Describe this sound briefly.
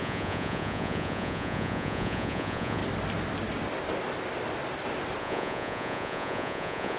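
Steady rain falling and pattering on surfaces, an even hiss that holds level throughout.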